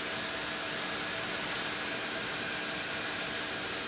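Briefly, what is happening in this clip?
Steady machinery noise of a reinforced-hose extrusion line running: an even hiss with a few faint steady hums underneath.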